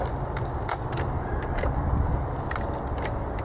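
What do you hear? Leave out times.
Homemade hydraulic hose crimper worked slowly by a 30-ton bottle jack, giving irregular metallic clicks and clinks as the die closes on a hose fitting.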